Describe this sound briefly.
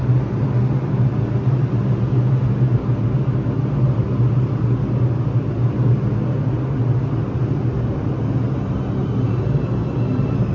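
R142 subway train standing at an underground platform, its equipment giving a loud, steady low hum.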